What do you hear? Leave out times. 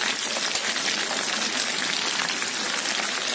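Corn-flour-coated prawns deep-frying in hot oil in a wok: a steady, dense crackling sizzle.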